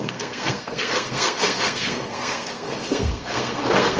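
Rustling and scraping of packaging as items are handled inside a cardboard box, with a low thump a little past three seconds and a louder clatter just before the end.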